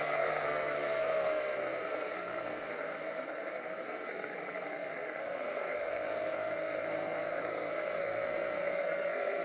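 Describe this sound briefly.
Honda NSR150's single-cylinder two-stroke engine running while the bike rides slowly in traffic.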